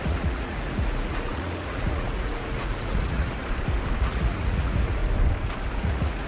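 Small creek's water running steadily, an even rushing hiss, with a low uneven rumble underneath.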